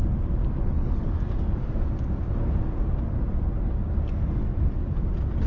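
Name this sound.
truck engine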